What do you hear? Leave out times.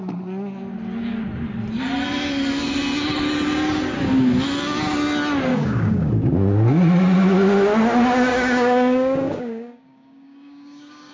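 Ford Fiesta S2000 rally car's 2.0-litre four-cylinder engine revving hard on gravel, its pitch rising and falling with gear changes over several passes.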